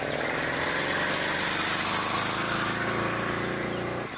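Small two-stroke bicycle kit engine running just after being bump-started by dumping the clutch while pedalling, a steady buzzing engine note. Its sound drops off sharply near the end.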